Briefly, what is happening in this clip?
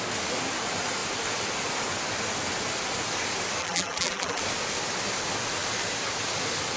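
Waterfall pouring through a narrow rock gorge.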